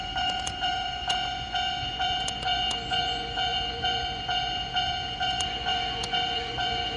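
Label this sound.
crossing alarm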